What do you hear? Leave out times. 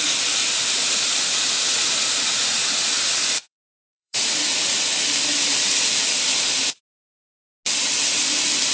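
Chicken strips and onions sizzling in a frying pan: a steady hiss, heard in three stretches broken by short silent gaps.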